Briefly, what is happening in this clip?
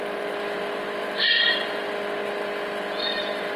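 Induction cooktop giving a low, steady hum.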